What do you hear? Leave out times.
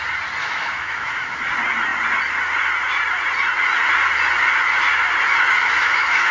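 A huge flock of snow geese calling at once: a dense, unbroken din of high honks.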